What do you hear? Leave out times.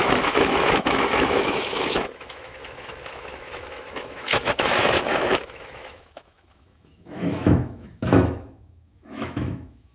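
Bench drill press running with a Forstner bit boring into a wooden block, the cutting noise swelling and easing as the bit is fed in and lifted.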